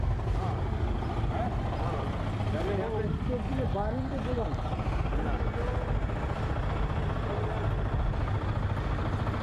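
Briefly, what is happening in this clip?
City street ambience: a steady low rumble of traffic, with faint, indistinct voices of passersby now and then.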